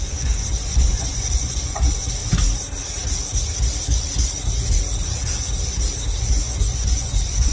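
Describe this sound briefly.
A sashimi knife's steel blade being stroked back and forth on a wet whetstone, a steady scraping rub.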